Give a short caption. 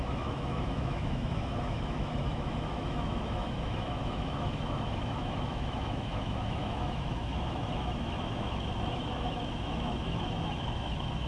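A large rubber-tyred gantry crane lifting a ship, its machinery running with a steady low rumble and a thin, steady high whine over it.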